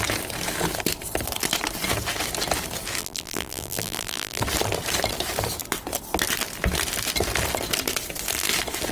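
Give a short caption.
Blocks of plain gym chalk (magnesium carbonate) crushed and crumbled in bare hands: continuous crunching and crackling with many sharp snaps as the blocks break apart into powder.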